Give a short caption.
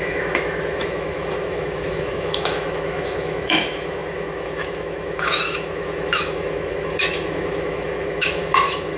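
Spoon stirring thick wheat-flour batter in a stainless steel bowl, with scattered clinks of the spoon against the bowl.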